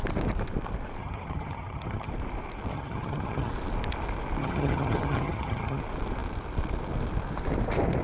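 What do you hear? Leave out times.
Wind buffeting the microphone of a handheld camera on a moving Blokart land yacht, a steady loud rush.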